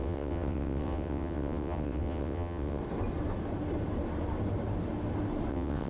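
Electric commuter train running along the line, heard from inside the car. A steady rumble of wheels on rail carries a steady hum, with a few light clicks here and there.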